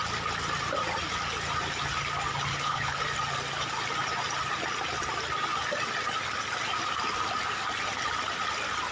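Steady sound of a small river flowing, an even rushing hiss with a faint steady high hum over it. A single short falling sound comes right at the start and is the loudest moment.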